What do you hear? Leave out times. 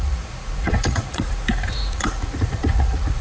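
Computer keyboard typing: a run of unevenly spaced key clicks as a short line of code is typed.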